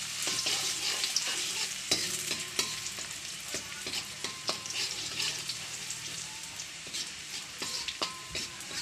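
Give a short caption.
Chopped garlic and ginger sizzling in hot oil in a metal wok, with many small crackles and pops, while a spatula stirs and scrapes against the pan.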